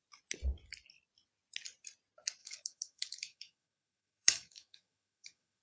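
Plastic toy packaging being picked at and pulled open by hand: scattered crackles and clicks, with a dull thump about half a second in and a sharp snap near the middle.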